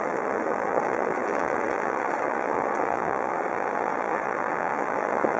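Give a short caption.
Steady noise of road traffic on snow-covered streets, a coach and cars driving through a crossroads.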